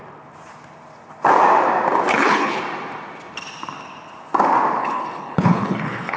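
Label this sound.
tennis ball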